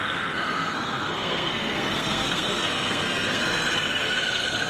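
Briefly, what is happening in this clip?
Radio-controlled model trucks whining and squealing.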